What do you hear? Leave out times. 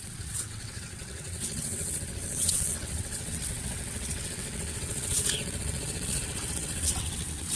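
Steady low rumble.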